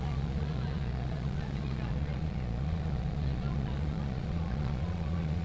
A boat bus running along the river in Bangkok. Theres people, the motor and an occasional whistling which was produced by the boats co-sailor, signaling the captain how close he is to the next landing stage, whether the rope has been fixed or losened, and whether the boat is ready to take off again -- a very elaborate whistling technique.